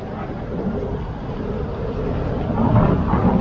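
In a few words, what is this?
fountain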